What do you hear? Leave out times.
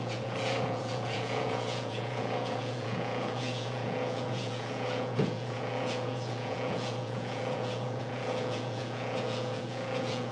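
Steady machine hum from an electric motor, even and unchanging, with a few faint clicks and knocks.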